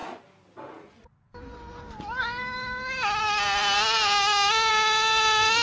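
Black-and-white tuxedo cat yowling: one long, loud drawn-out call starting about two seconds in, rising in pitch at first, then held with a slight waver.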